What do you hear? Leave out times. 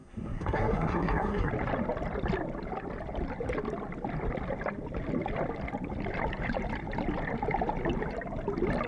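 Scuba diver breathing through a regulator underwater. A short hissing inhale through the demand valve alternates with a long noisy burst of exhaled bubbles, several times over.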